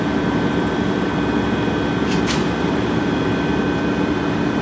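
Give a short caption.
Rear-loader garbage truck working, its engine running with a steady whine from the packer hydraulics.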